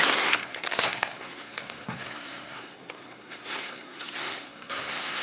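Clear plastic mailer bag crinkling as a sweatshirt is pulled out of it, loudest in the first second, then softer rustling as the sweatshirt is handled.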